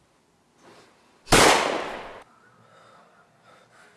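A single loud bang about one and a half seconds in, dying away over about a second before cutting off abruptly.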